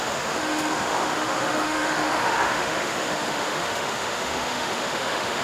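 Steady, even rushing noise with a few faint held tones beneath it.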